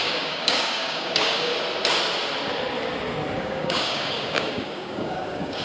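Sharp bursts of hissing compressed air, one after another, each starting suddenly and fading within about half a second, with a longer pause midway. The pattern is typical of a pulse-jet bag filter's cleaning valves firing in sequence.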